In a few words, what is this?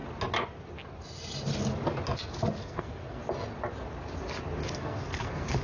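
cleaver chopping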